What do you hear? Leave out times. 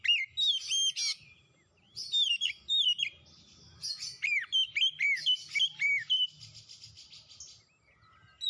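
Oriental magpie-robin (kacer) singing loudly: bursts of rapid, sharply down-slurred whistled notes, repeated phrase after phrase with short pauses between them.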